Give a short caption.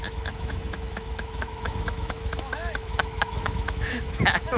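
A farm utility vehicle's engine running with a low rumble and a constant hum.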